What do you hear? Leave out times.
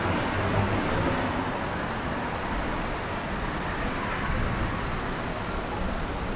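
Street traffic: motor vehicles running and passing.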